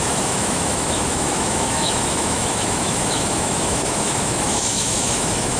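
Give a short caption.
Steady outdoor background hiss with a few faint clicks and knocks.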